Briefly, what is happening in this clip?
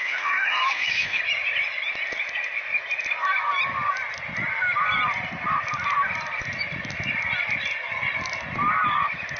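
A flock of geese honking, with many calls overlapping continuously.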